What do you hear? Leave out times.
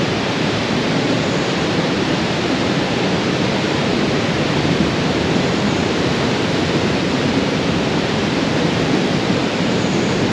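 The Radovna river rushing steadily through the gorge: an even, unbroken sound of fast-flowing water.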